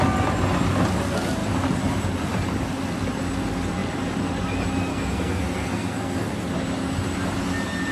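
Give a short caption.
Heavy construction machinery's diesel engine running steadily, with a few faint high-pitched squeaks over the engine hum.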